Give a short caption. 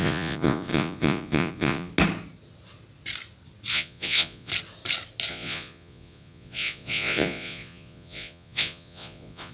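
Spatula scraping and knocking against a plastic mixing bowl while stirring thick brownie batter.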